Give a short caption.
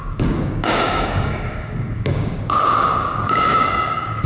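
Pickleball rally.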